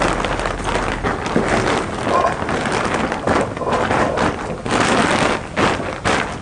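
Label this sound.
plastic bag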